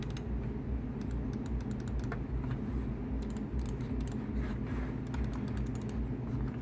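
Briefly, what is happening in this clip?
Logitech gaming mouse buttons clicking over and over in quick runs of sharp clicks.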